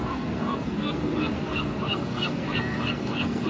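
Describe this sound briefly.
Gull calling over and over.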